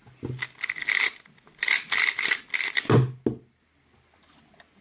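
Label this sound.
puzzle cube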